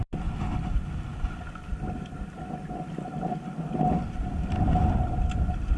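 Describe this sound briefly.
Wind rumbling on the microphone of a body-worn camera while an ultralight spinning reel is worked against a hooked fish.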